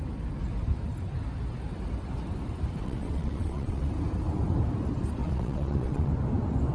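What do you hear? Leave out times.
Street traffic.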